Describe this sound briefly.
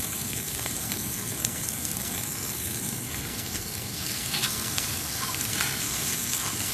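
Beef steaks sizzling on a round black griddle plate.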